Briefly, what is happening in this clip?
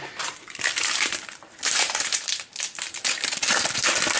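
Plastic wrapper of a Topps Match Attax trading-card pack crinkling and being torn open.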